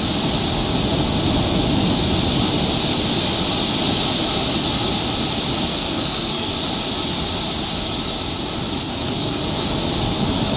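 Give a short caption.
Ocean surf breaking and washing up a beach.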